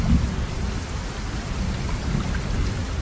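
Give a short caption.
Steady rain with low rolls of thunder.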